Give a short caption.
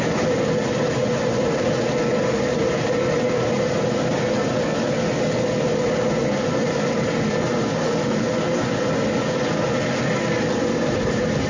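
Steady rushing noise of a propane burner under a large aluminum crawfish-boil pot of boiling water.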